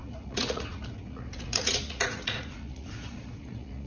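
Spark plug being loosened and unscrewed from a Briggs and Stratton small engine with a spark plug socket and wrench: a few short metal clinks and scrapes, the loudest a little under two seconds in.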